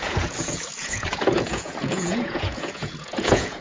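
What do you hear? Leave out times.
Seawater slapping and splashing against the hull and outrigger of a small wooden outrigger fishing boat adrift, with irregular knocks from the boat.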